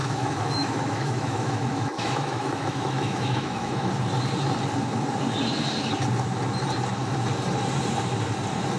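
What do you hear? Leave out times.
Strong storm wind blowing, a steady rushing noise.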